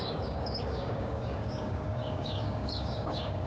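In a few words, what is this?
bird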